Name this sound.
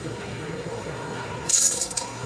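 differential cover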